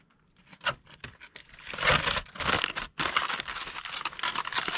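Aluminium foil crinkling and crumpling as it is folded and wrapped by hand. A single light tap comes about a second in, and the crinkling starts about two seconds in and keeps going, with a brief pause.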